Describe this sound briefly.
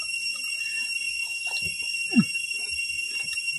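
Chewing and crunching on grilled shrimp eaten with the shell on, small irregular clicks, over a steady high-pitched insect chorus.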